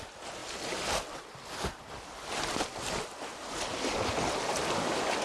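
Whitewater river current rushing steadily, with a few short sharp knocks, the sharpest near the end.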